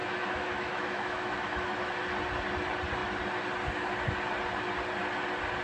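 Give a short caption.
Steady background hum and hiss, even throughout, with one faint tick late on.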